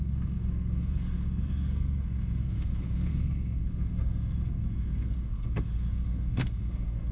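Low steady rumble of a road vehicle's engine and tyres, heard from inside the cab while driving slowly along a dirt track. A couple of sharp clicks come near the end.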